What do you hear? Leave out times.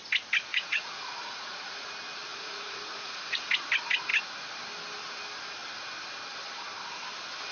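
Streak-eared bulbul calling.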